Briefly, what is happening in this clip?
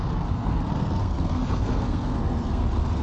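Loud, steady low rumble of vehicle or engine-type noise.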